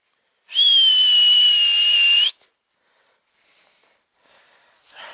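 One long, loud, steady whistle of about two seconds, starting about half a second in and cutting off sharply: a hunter's recall signal to a young hound.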